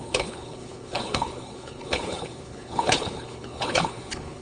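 Freshly reassembled rotary vane vacuum pump being turned over slowly by hand, giving faint knocks and puffs of air about once a second. The knocks come in an uneven beat, some in pairs, which is likened to an old John Deere tractor.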